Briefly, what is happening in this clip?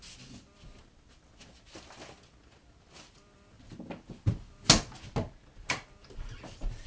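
Irregular knocks and thumps of balls and a person moving about around an indoor arcade-style basketball hoop.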